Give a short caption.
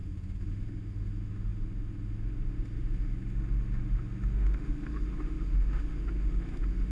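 Can-Am XMR ATV engine running ahead and speeding up.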